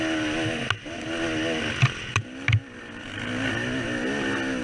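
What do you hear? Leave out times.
KTM 300 two-stroke dirt bike engine revving up and down under load on a muddy, rutted hill climb, its pitch rising and falling with the throttle.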